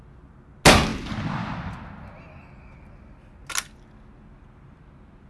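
A single shot from an 1887 Winchester lever-action shotgun loaded with black powder, about half a second in, with an echo that fades over about a second. A short sharp click follows nearly three seconds later.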